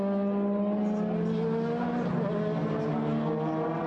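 Classic DTM touring-car engines running hard at race speed. The engine note holds, sags a little and shifts pitch about halfway through, then steadies again.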